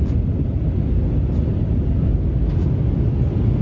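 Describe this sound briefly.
Steady cabin noise of a jet airliner in flight: engine and airflow noise, strongest in the low range and even throughout.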